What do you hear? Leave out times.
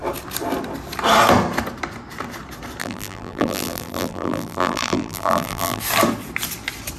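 Hands unpacking a plastic toy from its cardboard box: cardboard scraping and rustling, and plastic parts knocking and rubbing on a wooden tabletop, in irregular bursts with short pauses.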